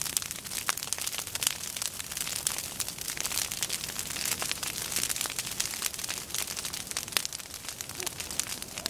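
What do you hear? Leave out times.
Prairie grass fire burning through dry standing tall forb stalks such as goldenrod, a dense, continuous crackling.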